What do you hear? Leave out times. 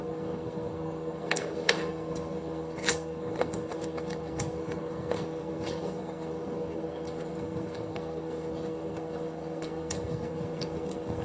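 Close-up eating sounds of roast chicken and rice eaten by hand: irregular sharp clicks and smacks of chewing and fingers working the food, over a steady low hum.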